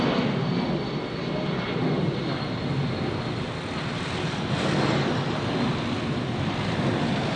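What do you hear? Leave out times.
Four Pratt & Whitney F117 turbofans of a US Air Force C-17 Globemaster III at takeoff thrust, a loud, continuous jet roar as the aircraft lifts off and climbs away.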